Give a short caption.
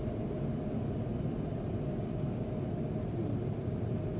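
Automatic car wash dryer blowers running, a steady loud rush of air with a faint steady whine underneath, heard from inside the car.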